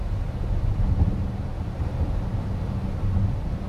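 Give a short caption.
Road and tyre noise heard inside the cabin of a moving Chrysler Pacifica minivan: a steady low rumble with small bumps.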